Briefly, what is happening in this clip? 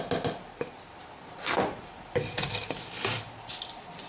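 Small pieces of activated charcoal clinking and rattling in a wire sieve and tin as they are shaken to sift the dust out and tipped together.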